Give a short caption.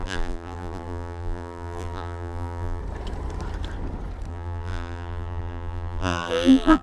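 Suzuki Van Van 125's single-cylinder engine running at low speed on a rough stony track, under a steady low rumble, with scattered short knocks from the ride.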